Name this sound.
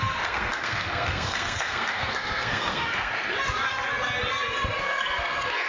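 buzzer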